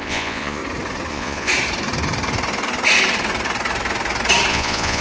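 Tractor's diesel engine running at low speed, a steady low drone, with a short hiss about every second and a half.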